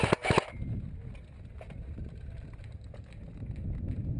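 Airsoft electric gun firing two quick bursts of rapid clicking shots in the first second, followed by quieter low rustling.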